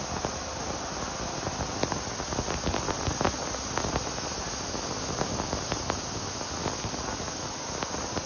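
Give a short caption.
Automatic washing machine for steel spatulas running: a steady, even hiss, strongest in the highest pitches, with a faint hum beneath it.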